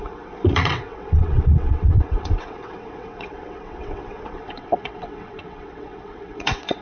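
Knocks and small clicks of the TV's old main board being handled and pulled out, with a cluster of thuds about half a second in and a few sharp clicks later, over a faint steady hum.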